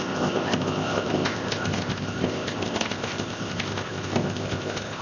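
Kimchi factory processing machinery running: a dense, continuous crackling clatter full of small clicks, over a steady high machine whine.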